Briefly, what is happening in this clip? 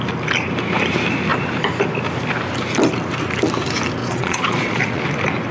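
A person chewing a mouthful of food close to the microphone: a steady run of small wet clicks and smacks, with a few sharper ones now and then.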